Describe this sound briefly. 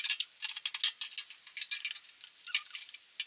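Screwdriver prying and scraping at the sheet-metal outer cover of a Panasonic microwave oven, a quick irregular run of light metallic clicks and scrapes as the cover's edge is worked loose from its catches.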